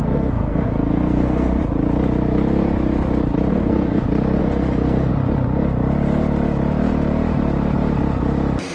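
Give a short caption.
Dirt bike engine heard from a helmet-mounted camera while riding a dirt trail.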